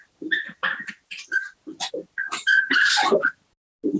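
Dry-erase marker writing on a whiteboard, making a string of short squeaks and taps as the strokes are drawn, loudest about three seconds in.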